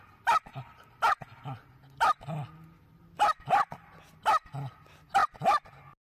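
Shetland sheepdog barking, about ten short, sharp barks, some in quick pairs. The sound cuts off suddenly near the end.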